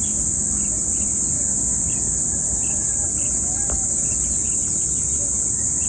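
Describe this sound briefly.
A steady, high-pitched insect chorus of crickets or cicadas, with pulsing trills below it. A few scattered bird chirps come and go, over a low background rumble.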